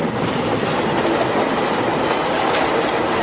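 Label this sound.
train horn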